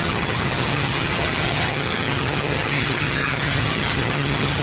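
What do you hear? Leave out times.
Steady road traffic: cars, motor scooters and an auto-rickshaw driving past over a broken, gravelly road, with a continuous low engine and tyre rumble.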